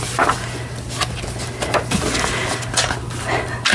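Magazine pages being turned by hand: quiet paper rustles and a few soft taps, the loudest just before the end.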